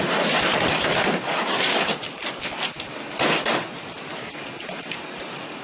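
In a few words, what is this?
tongs and pan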